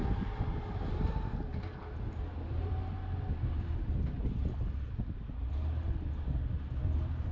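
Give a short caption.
A heavy vehicle's engine rumbling steadily.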